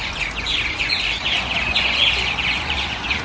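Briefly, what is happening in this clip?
Many small birds chirping together in a rapid, continuous chorus.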